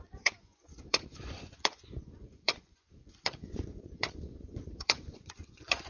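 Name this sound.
hammer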